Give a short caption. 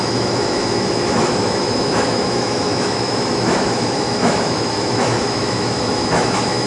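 Plastic extruder machine running: a loud, steady mechanical drone from its electric motor and gearbox.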